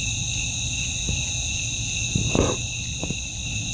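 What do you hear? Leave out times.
Chorus of night insects such as crickets, trilling steadily in several high pitches over a low background hum.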